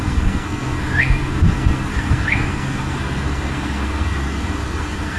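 Alexandrine parakeet giving three short whistled chirps, each a quick upward sweep in pitch, spread over several seconds. A few low thuds sound about one and a half seconds in.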